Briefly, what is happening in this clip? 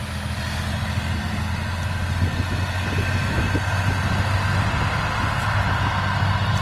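Diesel engine of a Mercedes-Benz Actros truck running steadily as it pulls a grain semi-trailer across a stubble field, a low even drone.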